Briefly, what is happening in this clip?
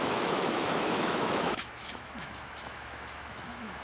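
Rushing stream running over rocks.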